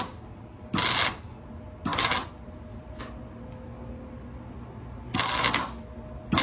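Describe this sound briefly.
Flux-core wire welder laying short stitch welds to fill a small hole in sheet steel with a copper backer behind it.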